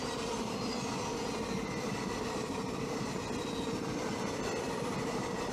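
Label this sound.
train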